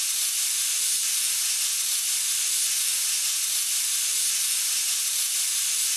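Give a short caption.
Aluminium stovetop pressure cooker letting off its whistle.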